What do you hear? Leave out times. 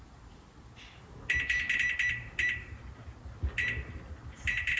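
Oven touchpad control panel beeping with each press of the temperature-up button, in quick runs of short, high beeps with single beeps between, as the preheat temperature is raised toward 450°F.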